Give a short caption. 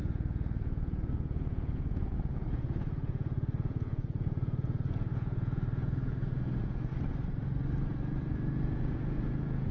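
Royal Enfield Meteor 350's single-cylinder engine running steadily as the motorcycle is ridden along the road.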